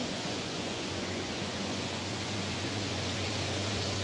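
Steady hiss of aquarium water circulation and aeration, with a steady low hum from the pumps underneath.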